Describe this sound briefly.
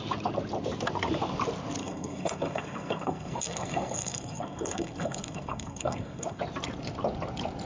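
Small waves lapping against a boat hull.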